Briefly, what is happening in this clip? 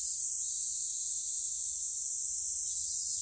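Summer cicadas singing in a loud, steady, high-pitched chorus.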